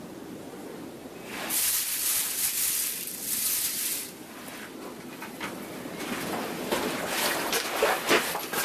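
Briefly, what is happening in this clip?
Person moving about on wooden boards, with knocks, footsteps and rustling of clothing and a backpack being handled.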